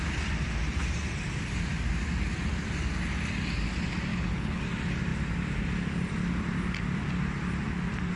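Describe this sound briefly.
Steady outdoor background noise of road traffic: a continuous low rumble and hiss.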